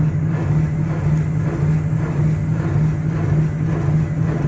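Shock absorber test bench running a test cycle, its drive giving a steady low hum as it strokes a shock absorber at the 100 RPM test speed.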